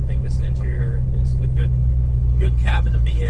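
BMW E46 M3's S54 straight-six with catless headers and an aftermarket muffler, droning steadily at a light cruise, heard from inside the cabin while driving.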